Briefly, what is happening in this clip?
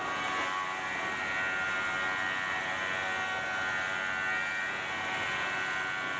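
Steady running of an automated timber crosscut-saw and conveyor line: a constant machine drone with several high, held whining tones and no distinct cutting strokes.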